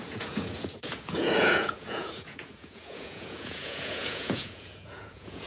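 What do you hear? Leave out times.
Heavy breathing and wet lip smacks of two people kissing, with short clicks.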